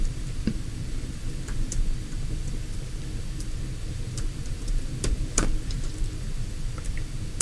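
Keystrokes on a computer keyboard: a few sharp, irregularly spaced clicks over a low, steady background hum, with a quick pair near the end.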